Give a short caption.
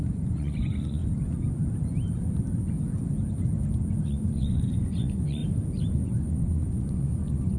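Outdoor field ambience: a steady low rumbling noise with a constant thin high whine over it. Short high chirps from birds come and go throughout.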